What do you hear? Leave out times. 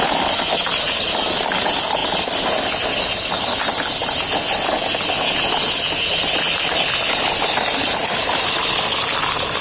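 Toy RC truck's small electric motor and gears running as it crawls over rough, gritty dirt, with scattered small crunches from the tyres, over a steady high hiss.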